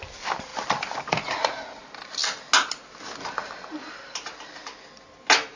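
Scattered clicks, knocks and clattering of hard parts as a partly dismantled washing machine is handled and worked on, with sharper knocks about two and a half, three and five and a half seconds in.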